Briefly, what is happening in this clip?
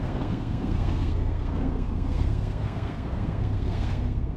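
Motorboat under way: a steady low engine drone with water rushing past the hull and wind buffeting the microphone.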